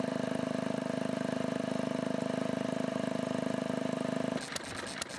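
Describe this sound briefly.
Small vintage stationary engines running: a Ruston & Hornsby ZPR 2 hp engine with a fast, even beat, its flywheels turning.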